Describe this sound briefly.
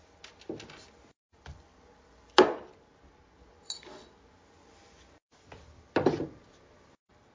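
Glass bottles and a ceramic ornament being set down and shifted on a wooden tabletop: four sharp knocks.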